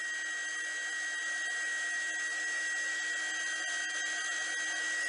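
KAIWEETS KEH01 mini heat gun blowing on its low first setting: the steady rush of air from its nozzle, with a high, even whine from its fan motor.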